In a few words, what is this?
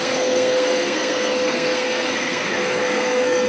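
carpet cleaner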